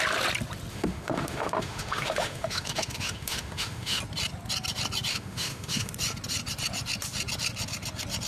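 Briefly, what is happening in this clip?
A knife blade scraping the hair and skin off a cow's leg in a steel basin of water, in quick repeated rasping strokes.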